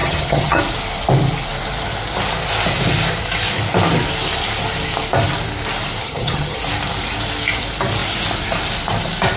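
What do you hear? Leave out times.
Chunks of raw beef sizzling in hot oil in a pot, the sizzle easing slowly as the meat sears. A wooden spatula scrapes and knocks against the pot now and then as the meat is stirred.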